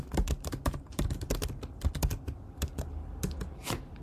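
Typing on a computer keyboard: a quick run of key clicks that thins out after about three seconds, ending with a last key press, the Enter key, near the end.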